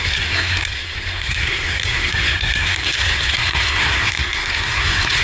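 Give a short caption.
Rain and road spray crackling on the camera, over a steady low rumble of wind and tyres from a scooter riding on a wet road.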